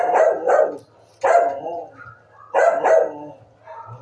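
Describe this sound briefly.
Dogs barking in a shelter kennel block.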